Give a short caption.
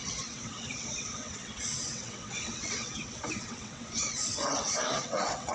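Cape fur seals calling.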